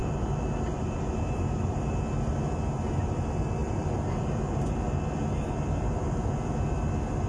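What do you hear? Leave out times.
Steady drone of a passenger jet's cabin in flight: turbofan engines and rushing air heard from inside at a window seat, deep and even, with a faint thin high whine on top.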